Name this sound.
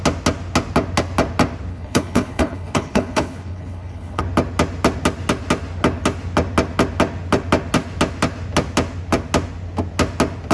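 tap-down tool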